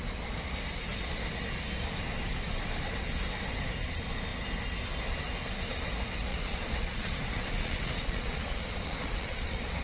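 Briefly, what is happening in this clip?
Container freight train's wagons rolling past at speed: a steady rumble of wheels on rail with a rushing hiss.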